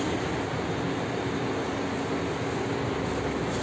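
Steady background noise with no speech: an even hiss and low hum of classroom room tone.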